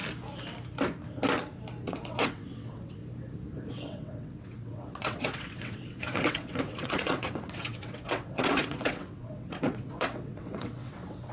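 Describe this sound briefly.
Plastic magnetic building tiles clicking and clacking as they are handled and snapped together onto a tile house, in irregular clusters of sharp clicks.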